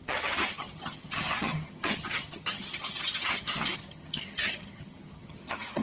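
Craft supplies in plastic sleeves and paper being handled in a cardboard box: irregular rustling and crinkling with a few light taps.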